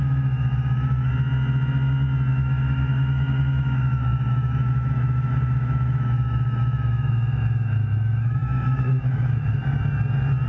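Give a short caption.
Quadcopter's electric motors and propellers running steadily, picked up by the GoPro mounted on the craft: a loud buzzing drone with a high whine that wavers slightly in pitch.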